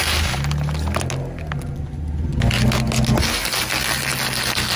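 Plastic soda bottle crackling and cracking as a car tyre rolls over it and crushes it, in two bursts of sharp clicks over a low rumble.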